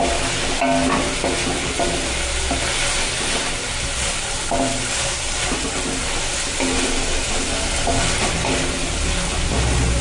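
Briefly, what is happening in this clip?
Chopped vegetables sizzling in oil in a metal kadhai while a wooden spatula stirs them. The spatula knocks and scrapes against the pan at irregular intervals over a steady sizzle.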